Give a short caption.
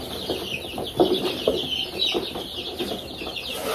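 A brood of baby chicks peeping continuously in a dense, high-pitched chorus, with scattered short knocks and rustles from handling.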